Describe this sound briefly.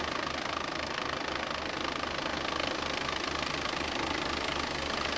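An Agusta A109 air-ambulance helicopter approaches and descends to land.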